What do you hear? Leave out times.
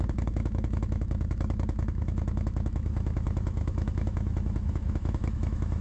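ATV engines running under way.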